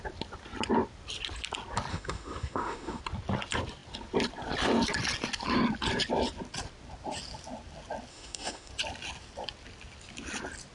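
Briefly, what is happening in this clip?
American black bear handling and biting a trail camera at close range: irregular clicks, knocks and scraping of claws and teeth on the camera housing, mixed with the bear's short breaths.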